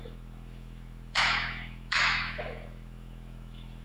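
A pause in the amplified sermon audio: a steady low electrical hum with low room tone, broken by two short hissing bursts a little under a second apart, each starting sharply and fading over about half a second.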